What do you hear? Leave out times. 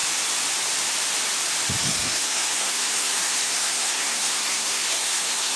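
Waterfall pouring over rock steps into a pool: a steady loud rushing of water.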